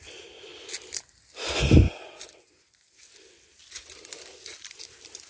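A hiker's footsteps crunching on a dry dirt trail, with soft breathing and handling rustle. A loud low thump on the phone's microphone comes about one and a half seconds in.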